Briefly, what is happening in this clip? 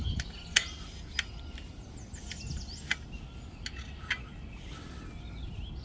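Birds chirping, with scattered sharp clicks and knocks as a portable butane gas stove is handled and fitted onto its canister.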